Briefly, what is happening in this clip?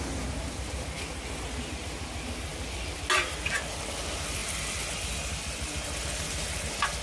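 Thick small-fish curry sizzling in a pan while being stirred.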